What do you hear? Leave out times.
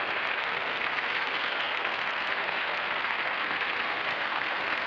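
Studio audience applauding steadily, with no break or swell.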